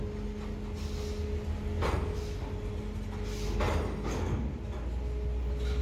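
Heavy Mitsubishi Fuso cargo truck's diesel engine rumbling as it drives off a ferry onto the steel ramp, with two loud clanks of the steel plates under its wheels, about one and a half and three and a half seconds in, over a steady low hum.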